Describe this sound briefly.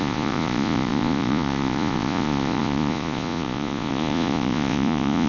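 Engines of concrete-pouring machinery running steadily, without a break, as concrete is placed on a slab: a loud, even engine drone.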